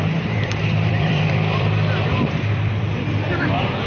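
A low engine running steadily, with a brief thump a little past halfway.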